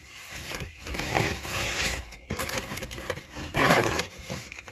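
A bag's zipper being pulled closed in several strokes, amid rustling from the packing.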